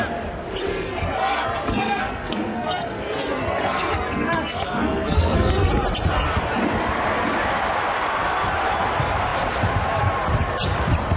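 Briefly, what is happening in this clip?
Game sound from an arena: a basketball dribbled on the hardwood court.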